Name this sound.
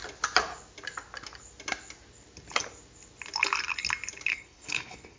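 pouring liquid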